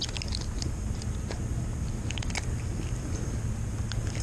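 A few faint, short clicks and ticks over a low, steady background rumble: a small cluster at the start, two more about halfway through and one near the end.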